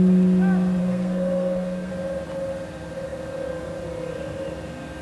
avenue de lAérodrome de, Toulouse, France - vertical resonator
vertical resonator
Sub-low by chemistry of compressed air, oxygenate and propane mixture in steel tubes
Captation : zoom H4n
30 May 2021, 15:00